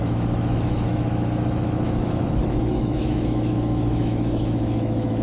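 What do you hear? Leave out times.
A moving Stagecoach Manchester bus, fleet number 27624, heard from inside the passenger saloon. Its diesel engine runs steadily under load.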